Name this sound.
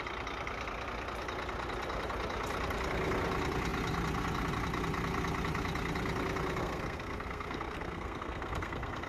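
truck engine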